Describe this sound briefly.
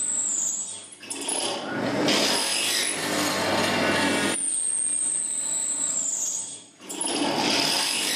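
Pillar drill at top speed driving a 6 mm Artu carbide-tipped bit into a hardened steel bearing race.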